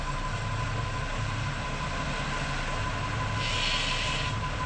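Fishing boat's engine running, a steady low drone, with a brief hiss of water or spray about four seconds in.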